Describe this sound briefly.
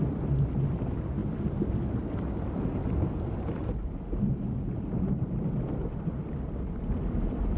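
Underwater ambience: a steady low rumble of moving water.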